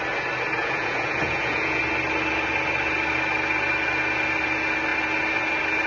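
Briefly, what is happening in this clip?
Heidenreich & Harbeck 540 centre lathe running, a steady mechanical hum with a high whine. There is a sharp click late on, after which the pitch of the running changes.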